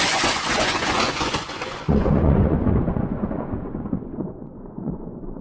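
A sudden thunderclap, then a second low rolling rumble about one and a half seconds in that slowly dies away.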